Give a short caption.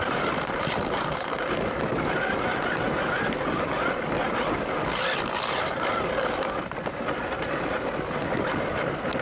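Traxxas Summit RC truck's electric motor and drivetrain whining as it drives through dry grass over rocky ground, with grass brushing and stones knocking against the body, heard from its onboard camera.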